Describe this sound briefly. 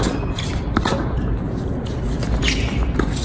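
Tennis ball struck by rackets and bouncing on a hard court.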